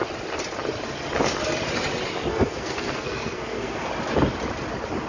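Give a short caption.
Wind and road noise on the open upper deck of a moving double-decker tour bus, with the bus engine running low underneath and city traffic around.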